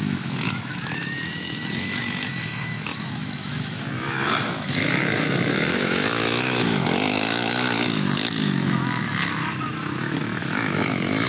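Four-valve underbone motorcycle engines racing on a dirt trail course. The engines rev up and down repeatedly through the gears, rising and falling in pitch most strongly in the middle of the stretch.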